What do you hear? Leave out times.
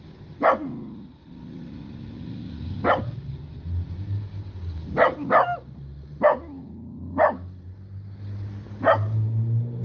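Miniature dachshund barking: about a dozen single sharp barks at irregular gaps, some in quick pairs.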